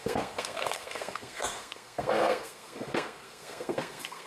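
Footsteps climbing wooden stairs: a string of irregular knocks and thuds, roughly every half second.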